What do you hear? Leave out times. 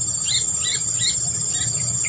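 A steady, high-pitched drone of insects such as crickets.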